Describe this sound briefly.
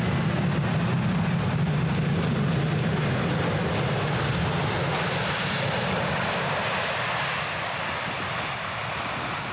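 Boeing 747-400 jet engines at takeoff power: a loud, deep rumble as the four-engined jet passes, easing off as it moves away.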